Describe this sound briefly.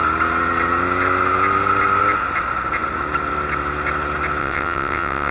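Street motorcycle engine accelerating through the gears.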